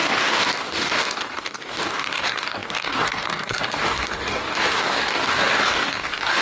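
A plastic tarp rustling and crinkling as it is handled and pulled back off a stack of lumber, a continuous crackle that swells and eases several times.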